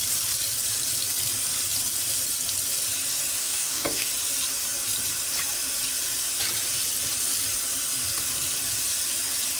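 Kitchen faucet running steadily, its stream splashing into a bowl being washed under it in a stainless steel sink, with a few faint knocks of the bowl along the way.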